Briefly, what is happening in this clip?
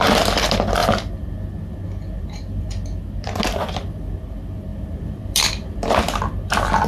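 Coloured pencils clicking against each other and paint tubes crinkling as hands pick pencils out of a pile of paint tubes. The handling sounds come in short irregular rustles and clacks.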